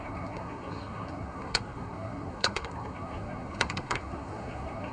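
Four sharp plastic-and-metal clicks as spade connectors on wire leads are pushed onto the terminals of a car's under-hood fuse and relay box, the last two close together, over a steady low hiss.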